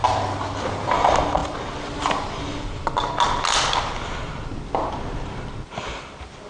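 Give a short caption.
Airsoft rifle firing on full auto: scattered sharp clicks early on.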